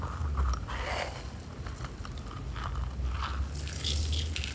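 Pink sequins and glitter spilling from a zippered coin purse and rubbed between fingers over slime: a faint, scattered crinkly rustle, brightest and most crackly near the end.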